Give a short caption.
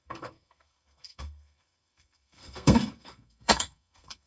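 Small scrap electric motors clinking and knocking together as they are handled and dropped onto a pile or into a container, in irregular metallic clatters with a few louder knocks.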